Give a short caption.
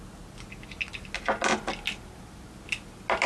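Small hard plastic toy pieces clicking and clattering as they are handled.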